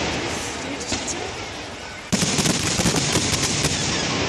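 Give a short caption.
Fireworks display.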